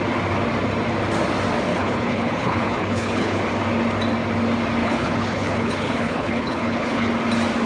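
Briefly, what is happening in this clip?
Compost fertilizer granulating machinery running steadily: a dense, even mechanical din with a low hum and a steady tone, and a few faint ticks scattered through it.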